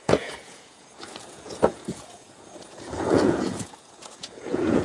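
Metal latches on a Jora JK-270 compost tumbler's lid clicking shut twice, then two longer rumbling rustles about three and five seconds in as the drum is turned by hand and the compost and charcoal inside shift.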